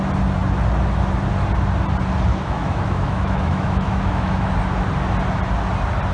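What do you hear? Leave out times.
Diesel locomotive engine running with a steady low drone as a train draws slowly into the station.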